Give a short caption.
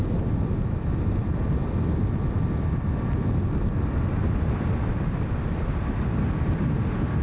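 Wind and road noise from a car driving at speed: a steady, loud rush, heaviest in the low end, with wind buffeting the microphone.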